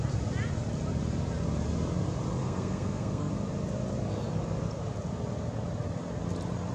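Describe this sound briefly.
Steady low outdoor rumble with indistinct voices, broken by a few short high chirps.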